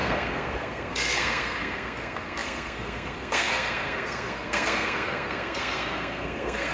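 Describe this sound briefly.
Ice hockey play.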